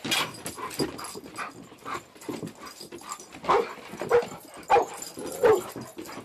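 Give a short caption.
Dog barking in short barks.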